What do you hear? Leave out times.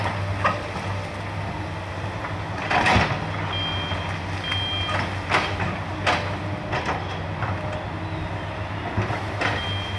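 A Sany hydraulic excavator's diesel engine running steadily at work in brush and trees.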